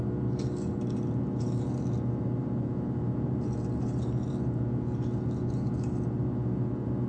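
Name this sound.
plate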